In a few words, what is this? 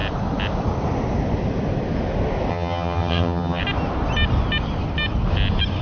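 oystercatcher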